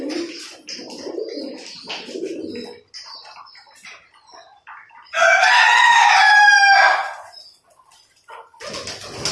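Domestic pigeons cooing in low, pulsing phrases over light ticking of beaks pecking seed from a plastic tray. About five and a half seconds in, a rooster crows once for about two seconds, the loudest sound; the cooing picks up again near the end.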